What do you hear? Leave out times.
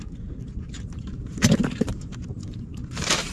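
Fishing handline being worked and pulled in by hand: scattered soft knocks and rustles.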